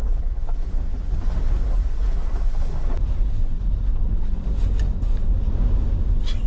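Mercedes-AMG G63 driving over a rough unsurfaced track in its off-road suspension setting: a loud, steady low rumble of tyres, suspension and engine, with a few faint knocks.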